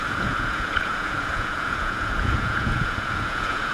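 River rapids rushing as a steady hiss, with low wind rumble on the microphone and a few dull knocks around the middle.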